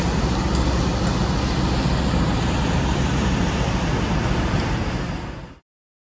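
Steady low rumble of a moving vehicle, which fades out quickly and cuts off about five and a half seconds in.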